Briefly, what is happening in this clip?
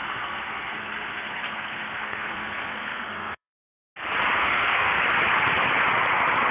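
Steady, loud hiss like static.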